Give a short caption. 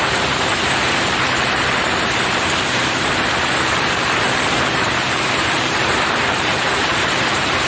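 Cessna 172 in flight: its four-cylinder piston engine and propeller running at a steady pitch under a constant broad rush of wind noise.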